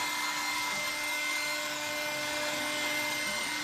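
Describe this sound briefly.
Small CNC milling machine running: a steady high spindle whine with several held tones as a small end mill cuts plastic.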